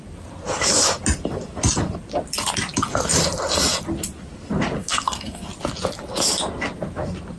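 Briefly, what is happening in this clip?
Close eating sounds: a person chewing and smacking mouthfuls of black bean noodles and fried egg.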